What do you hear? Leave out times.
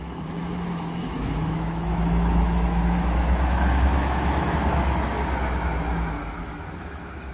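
Diesel engine of a commuter coach bus pulling away.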